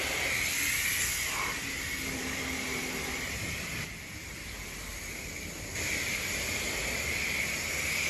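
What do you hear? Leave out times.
High-pressure car-wash wand spraying water onto a car's body.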